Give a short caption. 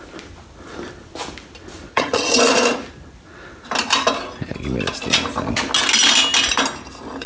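Glass jars and metal tools being handled and set down on a workbench, clinking and clattering in several short bursts with sharp clicks between them.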